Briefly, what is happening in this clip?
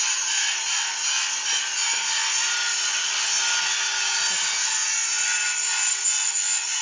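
A power tool working metal in a metalworking shop.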